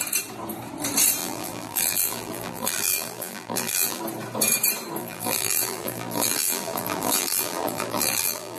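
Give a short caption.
1115G automatic saw blade sharpening machine grinding a band saw blade tooth by tooth.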